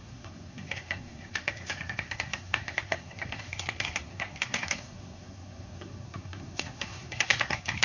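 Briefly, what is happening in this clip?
Computer keyboard typing in quick runs of keystrokes.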